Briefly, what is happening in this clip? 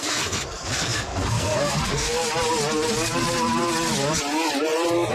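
Line trimmer running as it cuts long grass, its engine pitch wavering up and down as the spinning line bites into the grass.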